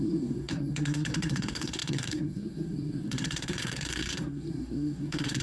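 Rope ratchet of a fence tensioning kit clicking rapidly as its rope is pulled through over the ratchet wheel, in three pulls of about one to one and a half seconds each after a single click. The braided electric fence line is being drawn tight.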